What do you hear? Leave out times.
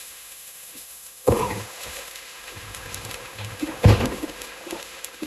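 Beaten eggs sizzling faintly in a hot nonstick frying pan.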